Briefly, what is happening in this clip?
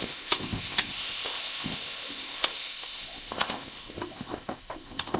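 Food sizzling in a hot frying pan.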